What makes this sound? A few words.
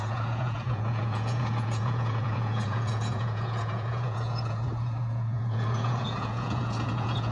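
heavy machinery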